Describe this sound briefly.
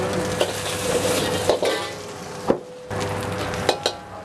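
Vegetables being stir-fried in a wok over a high flame: a steady sizzle, with the metal ladle scraping and clanking against the wok many times, over a steady hum.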